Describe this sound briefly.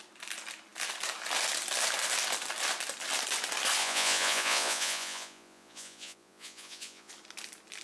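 Handling of cut flowers on a table: clear plastic flower wrapping rustling and crinkling.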